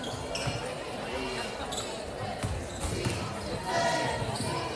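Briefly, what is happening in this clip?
A basketball being dribbled on a hardwood court, with the voices of players and spectators echoing around a large gym.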